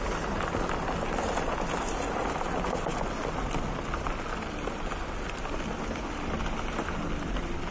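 Wind buffeting a phone microphone outdoors: a steady rushing noise with a low rumble and scattered crackles and clicks, one sharper click about three seconds in.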